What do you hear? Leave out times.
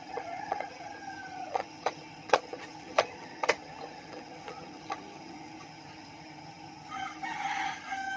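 A run of sharp clicks and knocks from a DVD player's metal case and a screwdriver being handled.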